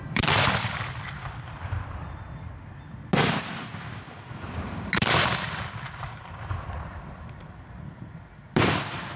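Aerial firework shells bursting: four loud booms spaced a few seconds apart, each trailing off in an echo. Near the end a hiss rises into fast crackling.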